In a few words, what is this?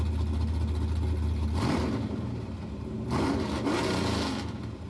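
car engine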